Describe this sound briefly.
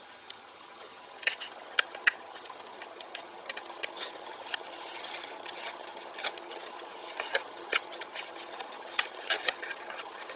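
Origami paper crinkling and crackling in the fingers as its flaps are tucked and pressed into the folded model: faint, irregular small clicks.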